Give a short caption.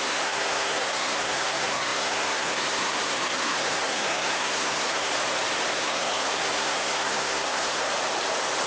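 Rain texture from the Omnisphere 2 patch 'TEX - Heavy Showers', built from a field recording of night rain: a steady, dense hiss of rain.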